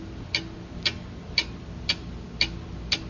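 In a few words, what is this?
clock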